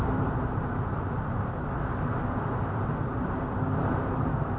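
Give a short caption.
Steady low rumble of a moving vehicle, even throughout.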